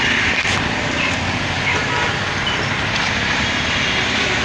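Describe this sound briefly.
Steady road traffic noise, a low rumble of passing vehicles.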